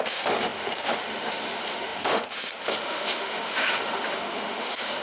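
A screwdriver driving a wood screw into stacked chipboard, with quick clicks and scrapes for about the first second. A few sharp knocks of tool and wood follow, the loudest about two seconds in and another near the end.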